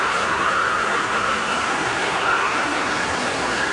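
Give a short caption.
Water rushing out of a water-slide tunnel into the splash pool, a loud steady wash, as an inflatable tube raft with riders comes through it and splashes down.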